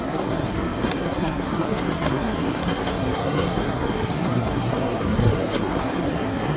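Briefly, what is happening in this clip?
Surf washing steadily on the beach.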